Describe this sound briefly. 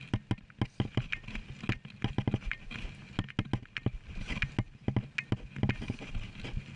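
Mountain bike ridden fast over a rough dirt trail: a constant run of irregular clicks, knocks and rattles as the bike jolts over bumps, over a steady rolling noise.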